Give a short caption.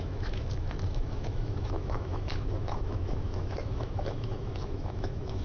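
Close-miked eating of crispy fried momos: irregular crunching bites and chewing, with wet mouth clicks.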